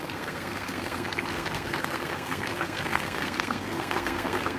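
Chicken and mushroom stew bubbling in an open clay pot on the stove: a steady run of small popping bubbles.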